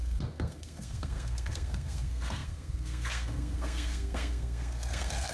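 Silicone spatula stirring and scraping thick barbecue sauce in a stainless steel pot, with a soft sizzle from the simmering sauce and a few sharp taps of the spatula against the pot, over a steady low hum.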